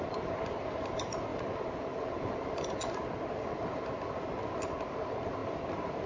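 2018 RadMini electric fat-tire bike ridden at a steady speed: a steady whine from its hub motor over tyre and road noise, with a few faint, sharp ticks.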